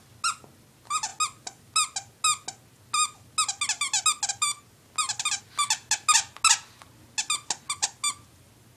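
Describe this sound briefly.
Squeaker in a plush ladybug dog toy squeaking over and over as a Shih Tzu bites and chews it.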